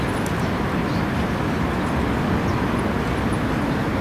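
Steady low rumble of urban and vehicle background noise, even and unbroken, with a few faint high chirps above it.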